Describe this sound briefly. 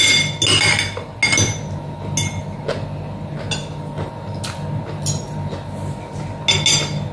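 Metal spoon and fork clinking and scraping against a ceramic dinner plate: a few sharp clinks with short ringing.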